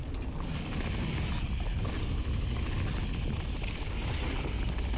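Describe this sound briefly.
Wind rushing over an action camera's microphone together with the tyres of a 2021 Specialized Status 160 mountain bike rolling fast over a dirt trail. Scattered knocks and rattles come from the bike going over bumps.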